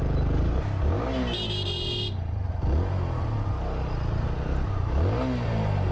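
TVS Apache RTR 160 4V single-cylinder motorcycle engine running on the road, its revs climbing several times. A high horn sounds briefly about one and a half seconds in.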